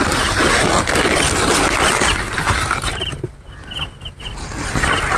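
Dry maize plants rustling and crackling as the stalks, leaves and husks are handled while cobs are picked. There is a loud stretch lasting about three and a half seconds, a short lull, then more rustling near the end.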